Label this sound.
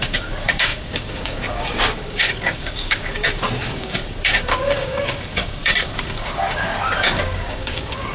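chisel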